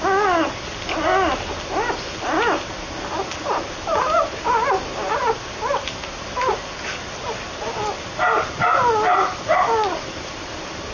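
Four-day-old Pembroke Welsh corgi puppies squeaking and whimpering as they nurse: a string of short, high cries that rise and fall, with a quicker, louder run of them about three-quarters of the way through.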